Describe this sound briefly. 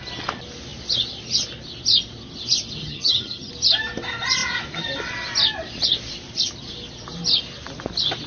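Birds chirping.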